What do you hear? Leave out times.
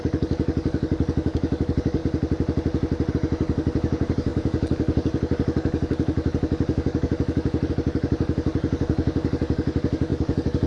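Motorcycle engine idling steadily.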